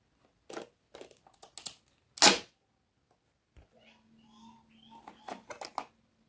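Hard plastic toy kitchen pieces knocking and clattering as they are picked up and set down: a string of sharp clicks and knocks, the loudest about two and a half seconds in.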